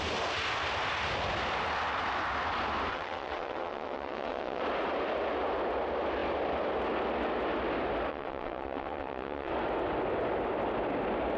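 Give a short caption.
McDonnell Douglas MD-11 freighter landing. Its jet engines whine on approach.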